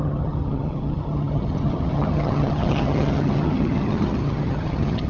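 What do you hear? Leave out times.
Sea surf surging and foaming through rocky gullies close by, with wind rumbling on the microphone.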